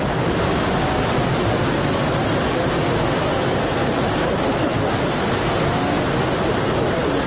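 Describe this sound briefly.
Water rushing steadily out of a concrete outlet and down an earth channel as inflow into a reservoir, a loud, unbroken rush. A crowd's voices are faintly audible under it.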